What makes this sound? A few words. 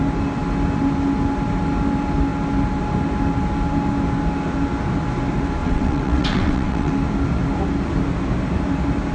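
ship machinery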